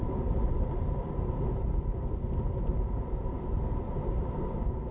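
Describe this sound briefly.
Wind buffeting the microphone of a road bike's action camera at speed, with the tyres rolling on asphalt.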